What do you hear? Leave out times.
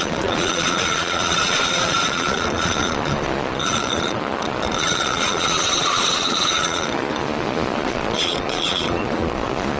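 Spinning reel being cranked on a lure retrieve.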